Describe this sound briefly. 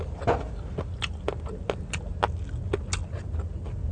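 Close-miked eating sounds: a person chewing rice and fried fish, with many sharp, irregular mouth clicks and smacks over a low steady hum.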